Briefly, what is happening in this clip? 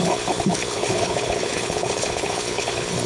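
Sea water heard underwater: muffled gurgling and bubbling, with scattered knocks and clicks over a faint steady hum.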